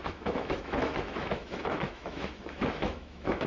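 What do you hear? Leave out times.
A Utopia Bedding goose down pillow shaken hard by hand.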